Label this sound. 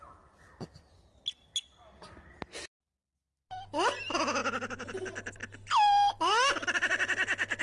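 laughter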